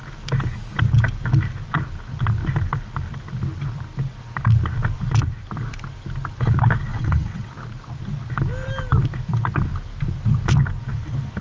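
Water slapping against the hull of a small fishing boat as it rocks, an uneven low rumble broken by frequent sharp knocks from the boat.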